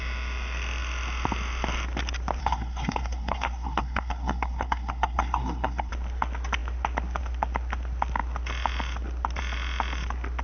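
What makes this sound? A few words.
horse hooves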